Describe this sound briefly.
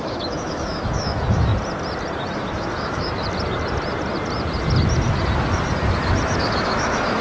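Airbus A320-214 jet on final approach.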